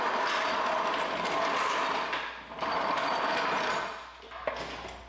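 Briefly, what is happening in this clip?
Steel floor jack rolled across a concrete floor.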